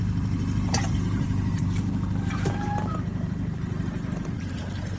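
Boat motor running steadily with a low hum; a light knock about a second in.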